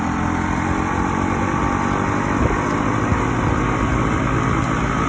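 Yamaha RX100's two-stroke single-cylinder engine running steadily at cruising speed, heard from the rider's seat with road and wind noise.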